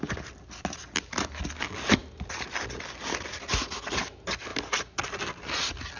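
Packaging being handled: the plastic wrapping around the boxed capacitor crinkling and rustling, with the foam insert and cardboard scraping, in a rapid, irregular run of crackles.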